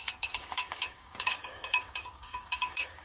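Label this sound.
spoon and saucepan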